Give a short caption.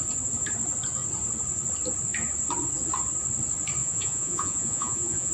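Liquid surfactant drizzled into a basin of water, making scattered small drips and plops, over a steady high-pitched tone.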